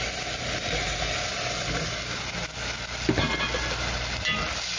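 Sweet and sour sauce boiling in a metal pot, a steady bubbling hiss, as pieces of fried chicken are tipped in, with a few light knocks about three seconds in.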